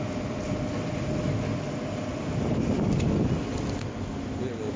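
Steady street-market ambience: background noise with the voices of people nearby, one voice coming up louder about two and a half seconds in.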